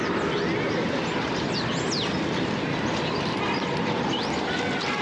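Outdoor park ambience: birds chirping and calling in short high notes, one a quick falling whistle about two seconds in, over a steady background rush.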